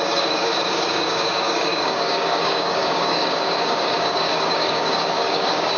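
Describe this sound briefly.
Horizontal boring mill spindle turning a boring bar through a steam-engine cylinder, the cutter taking about a twenty-thousandths cut: a steady machining hum with a high, steady whine.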